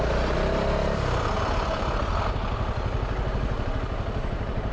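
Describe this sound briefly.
Honda CRF300 Rally's single-cylinder engine running while ridden through town traffic, its pitch rising and falling repeatedly with throttle and gear changes, over steady wind and road noise.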